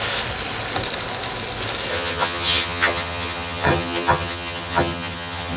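Steady sizzling of food frying in a hot pan, with a wooden spoon knocking and scraping against a pan several times in the second half as tomato sauce is spooned out.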